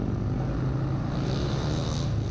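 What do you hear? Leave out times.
ATV engine running at trail speed, its note rising and falling with the throttle.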